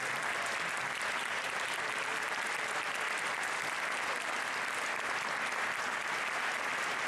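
Audience applauding: a steady, sustained round of clapping.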